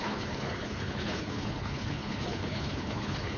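Steady low rumble with a faint hum, and two light clicks, about half a second and a second in.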